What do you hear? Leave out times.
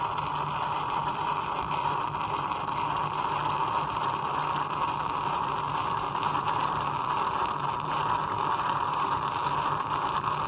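Vintage Velox electric espresso maker forcing brewed coffee out of its spout into a glass measuring cup: a steady hissing gurgle with crackle and splatter, over a low steady hum.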